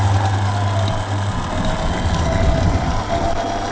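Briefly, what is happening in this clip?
Electric stand mixer switched on and running steadily, its paddle beater turning through dry bicarb soda to blend in dye for bath bombs. Motor hum and a steady whine.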